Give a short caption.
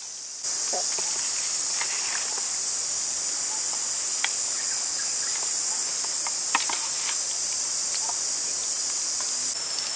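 Steady high-pitched chorus of insects, crickets or cicadas, with a few light clicks and taps.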